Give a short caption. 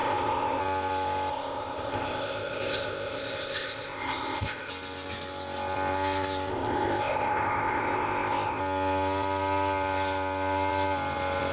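Two-stroke Stihl 3001 backpack brush cutter running at high revs while its large metal blade cuts tall grass, the engine note wavering slightly as it bites.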